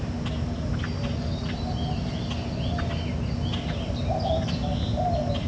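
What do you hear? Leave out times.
Many small birds chirping, over a steady high whine.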